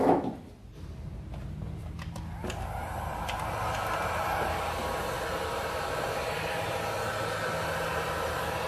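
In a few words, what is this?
heat gun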